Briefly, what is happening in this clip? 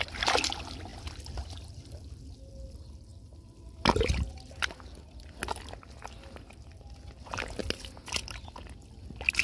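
Hands sloshing and splashing in shallow muddy water, in irregular strokes, some louder than others.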